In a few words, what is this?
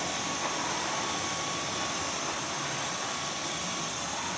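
vacuum cleaner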